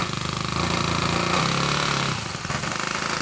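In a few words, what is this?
aircraft engine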